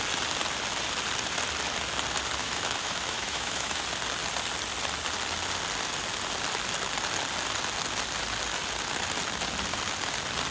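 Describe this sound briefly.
Heavy rain falling steadily on a paved street and sidewalk, a dense, even hiss of drops splashing on wet pavement and in puddles.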